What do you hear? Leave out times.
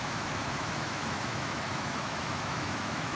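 Water of the Barwon River pouring over Buckley Falls, a rock cascade and weir: a steady, even rush of falling water.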